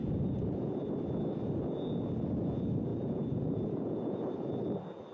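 Jet aircraft engine noise: a loud, steady rushing rumble with a thin, steady high whine over it. The level drops noticeably about four and a half seconds in.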